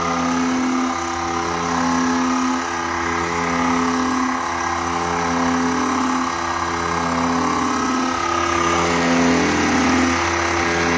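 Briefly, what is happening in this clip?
Homemade generator rig running.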